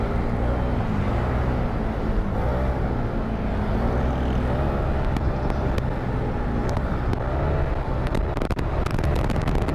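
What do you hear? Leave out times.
Kymco KRV 180 TCS scooter's engine running under way.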